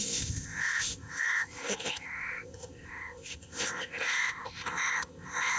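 A crow cawing over and over, about seven short, faint caws at uneven intervals.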